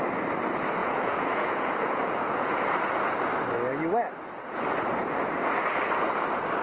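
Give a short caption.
Ocean surf breaking and washing over a rocky shoreline, with wind buffeting the microphone.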